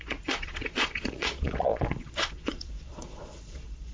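Close-miked eating sounds: crisp crunches and chewing of a chocolate dessert. They come thick and fast for the first two and a half seconds, then thin out and grow quieter.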